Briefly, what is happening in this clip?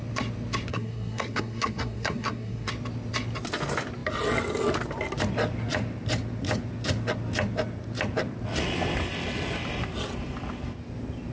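A kitchen knife chopping on a wooden cutting board, slicing long green chilies.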